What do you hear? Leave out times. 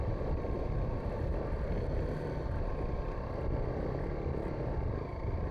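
Dirt bike engine running at low speed under load, its pitch rising and falling, over a dense rushing of water churned and splashed by the wheels as the bike wades a shallow river.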